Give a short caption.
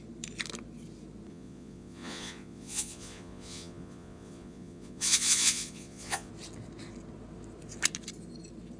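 Small plastic containers of slime toppings being handled: scattered clicks and taps of lids and boxes.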